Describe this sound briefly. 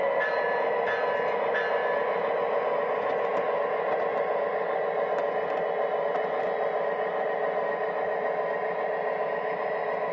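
O-gauge model freight cars rolling along the track: a steady rumble of metal wheels on rail.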